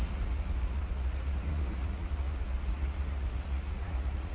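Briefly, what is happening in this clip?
Steady low rumble of room noise in a large, empty church.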